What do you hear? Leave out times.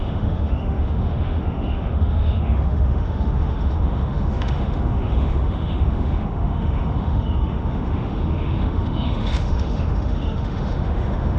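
A chorus of frogs.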